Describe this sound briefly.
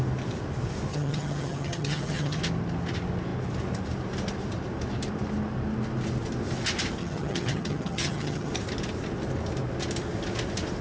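Inside the cabin of an E5 series Shinkansen pulling out of a station.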